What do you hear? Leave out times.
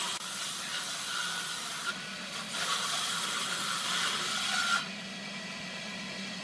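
Table saw on a Hitachi combination woodworking machine ripping a thick wooden beam lengthwise: the motor and blade run steadily under the hiss of the cut.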